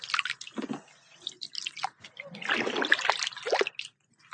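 Paddle strokes in shallow water: irregular splashes and water dripping off the paddle blade, coming in bursts about once a second.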